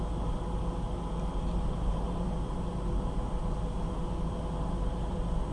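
Steady background hum and hiss, with no distinct clicks or handling sounds standing out.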